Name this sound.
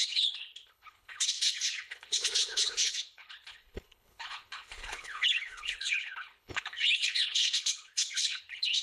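budgerigar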